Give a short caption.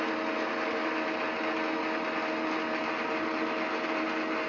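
Geared-head milling machine running steadily after start-up, its spindle turning an edge finder. The motor and spindle gearing give an even hum holding several steady tones.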